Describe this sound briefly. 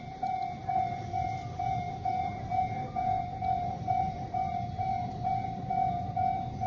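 Japanese railway level-crossing warning bell ringing in a steady, rapidly repeated ding, with the low rumble of a Series 281 Haruka electric train passing over the crossing underneath.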